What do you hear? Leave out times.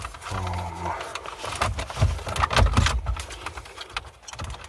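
Plastic dashboard trim and its clips on a 2010 Opel Insignia clicking and rattling as hands pull and work at them to release the panel, in a quick irregular series of small clicks.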